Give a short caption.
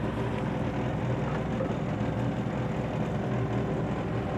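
Fishing boat's engine running steadily at an even speed, a constant low hum.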